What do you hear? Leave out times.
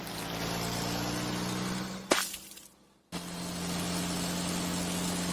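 Engine sound running as a steady, even drone, laid over footage of a toy truck.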